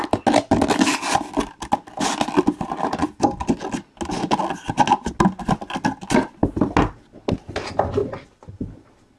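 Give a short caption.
Cardboard trading-card box being handled and opened.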